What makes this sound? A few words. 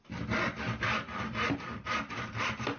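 handsaw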